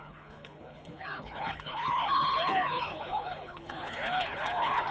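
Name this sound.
whistle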